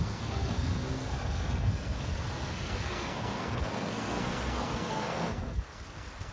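Street traffic: cars driving past, with a heavy low rumble. It drops quieter about five and a half seconds in.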